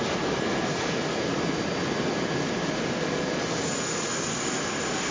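R68A New York City subway train pulling out of an underground station, a steady loud rumble of wheels and cars on the track. A thin, high-pitched wheel squeal joins about three and a half seconds in.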